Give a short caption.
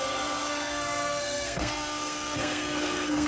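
Vertical hydraulic clothes baler running: its motor and hydraulic pump give a steady hum with a clear constant pitch.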